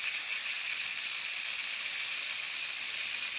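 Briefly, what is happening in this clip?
Steam hissing from a homemade pressure-cooker steam engine.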